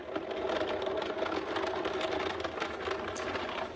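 A cube ottoman pushed across a hard floor, scraping and juddering in a steady rough rattle that stops abruptly just before the end.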